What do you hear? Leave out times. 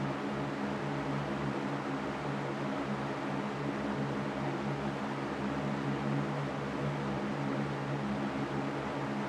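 Electric fan running steadily: an even rush of air with a low motor hum underneath.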